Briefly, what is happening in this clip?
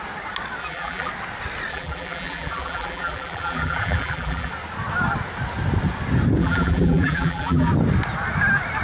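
A distant flock of wild geese honking and cackling continuously.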